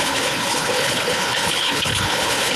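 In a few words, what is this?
nestling birds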